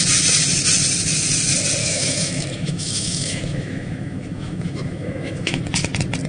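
Resin diamond painting drills rattling and sliding in a plastic drill tray as it is shaken to line them up in its grooves: a soft hissing rattle for about three and a half seconds, then a few light clicks near the end.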